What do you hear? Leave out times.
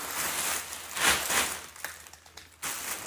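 Plastic poly bags of clothing crinkling and rustling as they are handled and piled, in irregular bursts of crackling.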